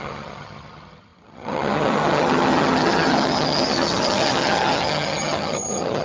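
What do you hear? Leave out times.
A taxi van driving in and pulling up.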